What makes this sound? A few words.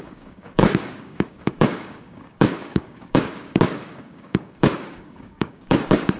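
fireworks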